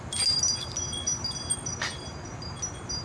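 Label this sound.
wind chime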